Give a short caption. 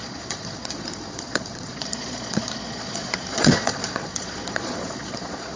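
Sharp knocks of a Cold Steel Special Forces shovel's sharpened steel blade striking a small stick of dead wood to split it. A few light taps.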